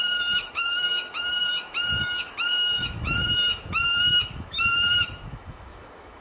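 A captive bird calling about ten times in an even series, one short flat-pitched note roughly every half second or so, then falling silent about five and a half seconds in.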